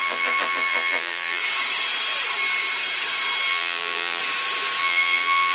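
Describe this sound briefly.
CNC router spindle whining at a steady high pitch while its cutter carves relief into a wooden panel, with a hiss of cutting throughout.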